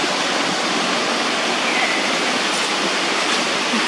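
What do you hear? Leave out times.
Steady rushing outdoor background noise.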